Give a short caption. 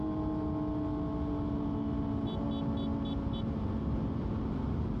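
Suzuki GSX-S750's inline-four engine cruising under steady throttle.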